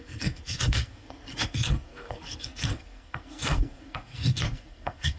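Mora carving knife shaving thin curls off a wooden spatula blade: a run of short scraping cuts, one or two a second and unevenly spaced, the loudest about half a second in.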